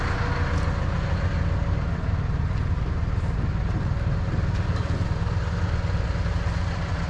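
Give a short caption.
Crane truck's engine idling steadily.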